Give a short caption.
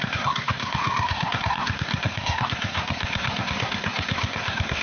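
Two-wheel hand tractor's single-cylinder diesel engine running steadily as it ploughs and puddles a flooded rice paddy, with an even, rapid beat of firing strokes.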